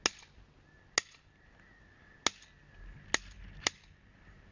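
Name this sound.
shotgun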